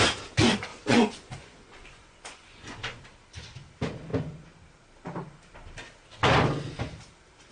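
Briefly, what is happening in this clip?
Knocks and clatter of someone moving about off to one side and rummaging in a cupboard, its door opened and shut.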